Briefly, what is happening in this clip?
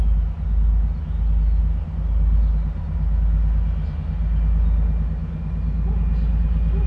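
2M62 diesel freight locomotive approaching slowly.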